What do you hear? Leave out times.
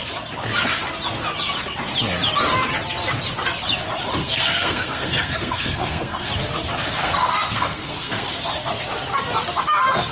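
A flock of chickens clucking and calling.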